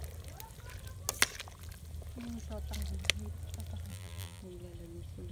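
Metal ladle stirring cabbage in broth in a large stainless-steel pot: liquid sloshing, with a few sharp clinks of metal against the pot, over a steady low rumble.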